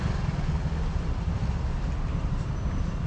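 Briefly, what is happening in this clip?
Steady city street traffic noise, a low rumble of scooters and cars.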